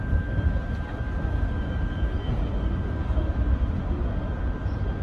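Steady low outdoor rumble, with a faint steady high-pitched whine over it.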